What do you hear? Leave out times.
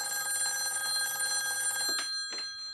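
Corded desk telephone ringing.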